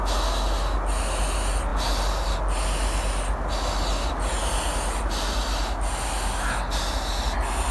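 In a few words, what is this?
breathing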